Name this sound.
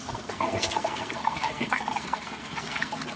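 draining water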